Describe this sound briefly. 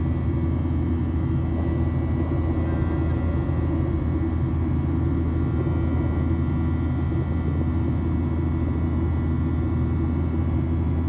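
Steady cabin drone inside a Boeing 737-800 in flight, from its CFM56-7B turbofan engines and the airflow: a loud, unchanging low drone with a faint high whine on top.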